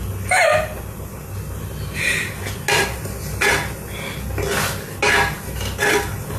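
Metal kitchen utensils and cookware clinking and knocking, about five separate sharp clatters a second or so apart.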